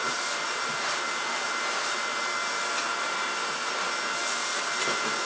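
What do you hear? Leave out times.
Vacuum cleaner running steadily with a high whine over its rushing air, with a few short knocks from the hose and wand.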